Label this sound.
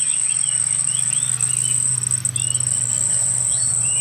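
insects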